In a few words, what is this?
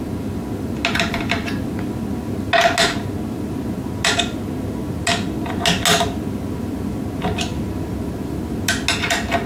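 screwdriver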